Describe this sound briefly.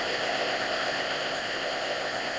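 Steady rush of a creek spilling over a low waterfall, under a camera's hiss.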